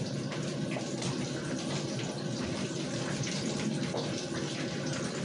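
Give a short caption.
Coated chicken pieces frying in hot oil: a faint, steady sizzle with scattered small crackles.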